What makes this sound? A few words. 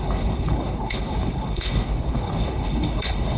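nut shell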